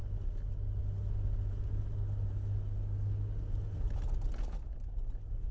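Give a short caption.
A vehicle driving over soft beach sand: a loud, steady low rumble of engine and drive noise.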